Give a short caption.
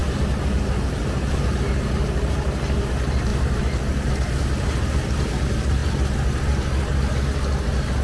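Diesel engine of an abra water taxi running steadily under way, a low even drone that does not change.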